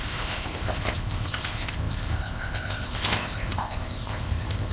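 Asian elephant feeding on cut grass, with a brief rustling swish about three seconds in as she swings a bunch of grass with her trunk. Under it run a steady low rumble and scattered faint ticks.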